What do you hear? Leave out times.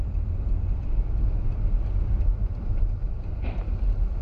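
Steady low rumble of a car's engine and tyres heard from inside the cabin as the car pulls away slowly in traffic.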